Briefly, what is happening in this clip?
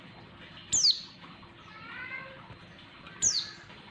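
Female white-eye (pleci) calling.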